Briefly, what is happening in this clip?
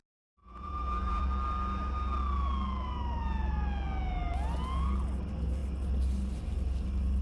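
A sudden crash with shattering.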